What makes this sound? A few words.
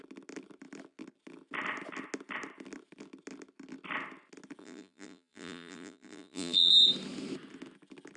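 volleyball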